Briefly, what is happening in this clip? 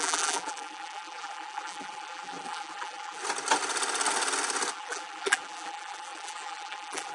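Domestic sewing machine stitching fabric in five short runs, stopping and starting.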